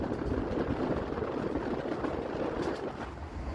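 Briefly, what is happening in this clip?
Vande Bharat Express electric train running at speed: a steady rumble of wheels on the track.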